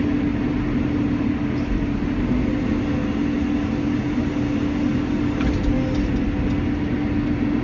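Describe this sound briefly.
Caterpillar 320 excavator's diesel engine and hydraulics running steadily with a constant hum, heard from inside the operator's cab while the machine digs and swings soil.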